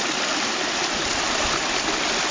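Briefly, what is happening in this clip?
Small waterfall cascading down rock ledges into a shallow pool: a steady rush of falling water.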